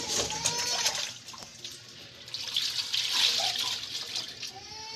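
Tap water running and splashing, growing louder about two and a half seconds in.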